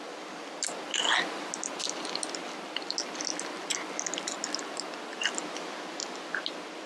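Metal spoon scooping avocado flesh out of the skin: a run of small clicks and scrapes that starts about a second in and thins out near the end.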